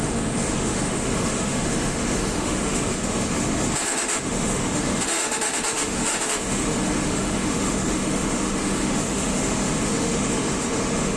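Steady engine and road noise inside a moving bus's cabin at highway speed. A vehicle horn sounds in a few short blasts between about three and a half and six and a half seconds in.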